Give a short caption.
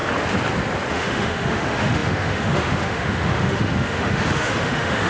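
Ocean surf breaking and washing through the shallows in a steady rush of noise, with wind buffeting the microphone.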